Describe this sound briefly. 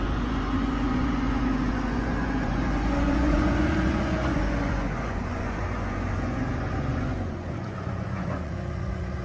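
2013 JLG G9-43A telehandler's diesel engine running and revving as the machine is driven.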